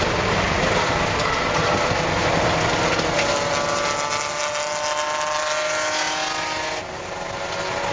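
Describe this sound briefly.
Spec Miata race car's four-cylinder engine heard from inside the cabin, running hard at speed.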